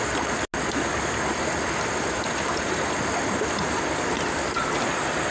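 Steady rushing of river water, with a few faint clicks scattered through it; the sound cuts out for an instant just under half a second in.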